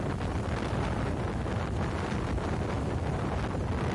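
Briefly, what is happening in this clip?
Steady wind buffeting the microphone on a moving vehicle, over a constant rush of road and vehicle noise.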